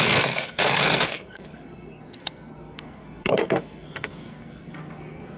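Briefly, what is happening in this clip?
Firdaus sewing machine stitching a round seam that sets a sleeve into a kameez armhole.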